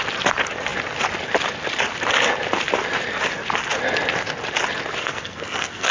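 Footsteps jogging over leaf litter and grass on a bush track, an irregular run of soft thuds and crunches.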